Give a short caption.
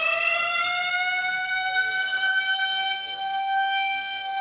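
Chicago Wolves hockey goal horn sounding one long, steady blast.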